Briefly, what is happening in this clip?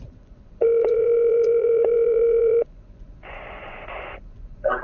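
Outgoing phone call ringing.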